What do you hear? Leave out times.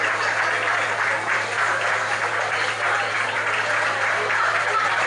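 Audience applauding steadily in an auditorium, a dense patter of many hands clapping at once.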